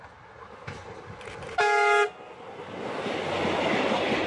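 A MÁV red-and-yellow passenger railcar sounds one short horn blast about two seconds in as it approaches. It then passes close by with a rising rush of wheel and rail noise.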